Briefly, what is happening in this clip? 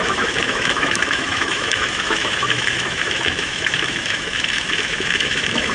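Underwater ambience picked up by a camera in its housing: a steady watery hiss sprinkled with faint clicks.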